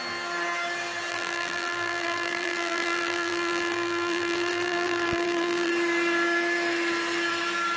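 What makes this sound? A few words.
router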